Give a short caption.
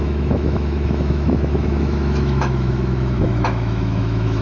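Diesel engine of a big New Holland four-wheel-drive tractor working in mud, running steadily.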